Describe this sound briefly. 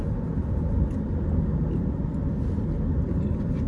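Steady low road and engine rumble heard from inside a moving car's cabin, with a few faint ticks over it.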